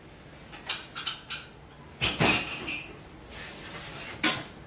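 Restaurant kitchen clatter: scattered knocks and clinks of plates and utensils, the loudest about two and a half seconds in and a sharp one near the end, with a brief hiss just before it.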